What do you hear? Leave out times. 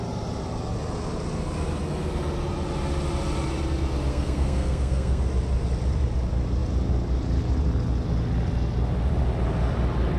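A Spitfire's piston engine and propeller as it flies past.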